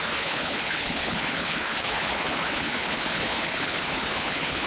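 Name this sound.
flowing water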